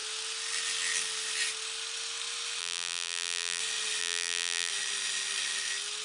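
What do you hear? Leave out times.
Angle grinder cutting into the steel base and weld of a microwave oven transformer. A loud, steady motor whine with harsh grinding hiss starts suddenly, its pitch wavering slightly and shifting briefly a couple of times.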